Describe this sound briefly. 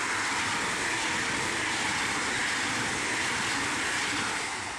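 ICE high-speed train passing close at speed.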